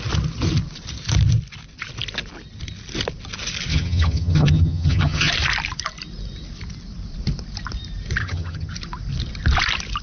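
Water sloshing and splashing as hands pull a hooked fish on a set line through shallow, weedy water. The noise comes in irregular thumps, with the sharpest splash about four and a half seconds in and another near the end.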